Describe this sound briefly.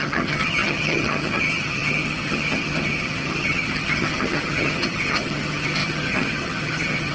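Birds calling with short chirps.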